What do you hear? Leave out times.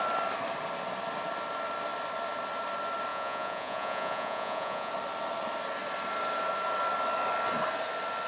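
BioLite CampStove's built-in fan blowing air into the fire, a steady whir with a thin whine.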